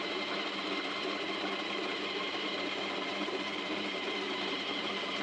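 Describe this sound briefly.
Small electric vegetable shredder motor running steadily, shredding carrots. It makes an even hum with no let-up or change in speed.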